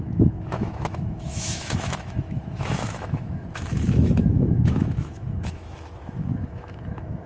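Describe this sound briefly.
Footsteps crunching through snow, a dozen or so irregular crunches, over low rumbling swells on the microphone and a faint steady hum.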